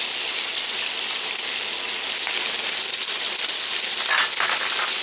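Sliced onions sizzling in hot mustard oil in a frying pan, a steady hiss that grows a little louder about three seconds in. A short clatter of a few knocks comes about four seconds in.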